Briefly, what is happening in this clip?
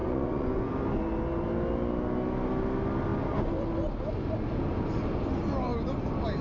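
Cabin sound of a heavily tuned Nissan R35 GT-R's twin-turbo V6 pulling hard under acceleration.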